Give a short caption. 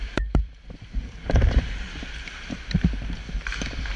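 Hockey sled gliding on rink ice, its blades scraping and the stick picks digging into the ice in repeated pushes, with knocks and clatter and a low rumble from the sled-mounted camera.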